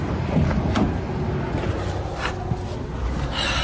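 Someone getting into a car's driver's seat: low rumbling handling and movement noise, with two sharp clicks about half a second and a second in and a brief rustle near the end.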